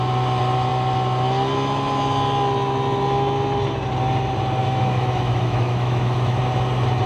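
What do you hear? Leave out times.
Snowmobile engine being ridden along a snow trail.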